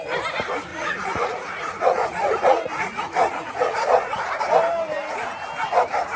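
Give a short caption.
A big crowd of golden retrievers barking over one another in a continuous din.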